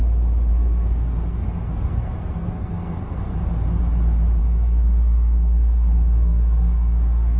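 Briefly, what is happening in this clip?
Nishitetsu electric commuter train standing at a station, its running equipment giving a steady low rumble and hum.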